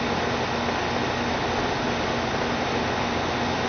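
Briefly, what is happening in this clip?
Outdoor central air-conditioner condenser unit running: a steady whoosh from its top fan with a faint hum.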